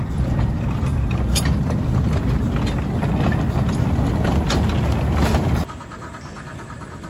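Miniature steam train rolling past close by, a dense low rumble of wheels on the rails with a few sharp clicks. About five and a half seconds in it drops suddenly to a much fainter, distant running sound of the train.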